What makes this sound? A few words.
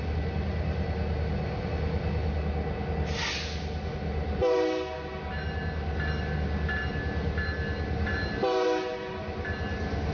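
freight train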